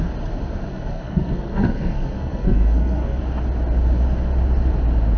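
Car driving, heard from inside the cabin: a steady low engine and road rumble that grows stronger about halfway through as the car picks up speed.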